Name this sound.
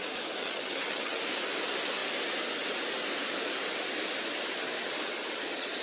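stream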